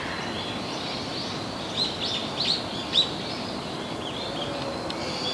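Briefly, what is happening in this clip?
Small birds chirping.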